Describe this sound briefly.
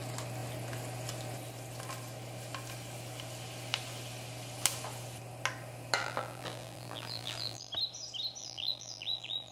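Hot oil in a nonstick frying pan crackling.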